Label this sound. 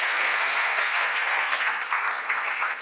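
applause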